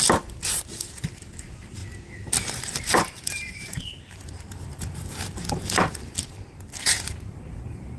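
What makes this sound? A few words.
tearing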